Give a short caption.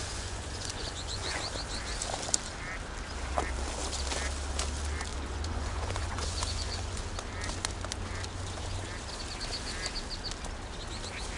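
Short animal calls, repeated many times in quick little series, over a steady low wind rumble on the microphone.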